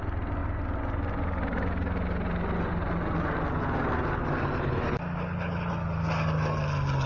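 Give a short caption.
Propeller airplanes flying past, the engine note falling in pitch as each passes.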